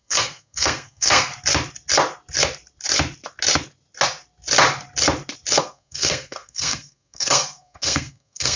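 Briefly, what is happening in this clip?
Kitchen knife slicing an onion thinly on a plastic cutting board.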